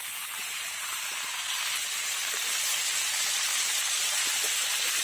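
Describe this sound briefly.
Pieces of rohu fish sizzling as they fry in hot oil in an iron kadai.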